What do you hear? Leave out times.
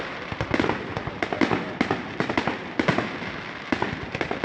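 Aerial fireworks display.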